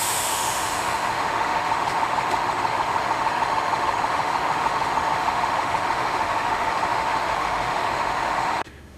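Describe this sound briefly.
Heavy diesel water truck idling steadily.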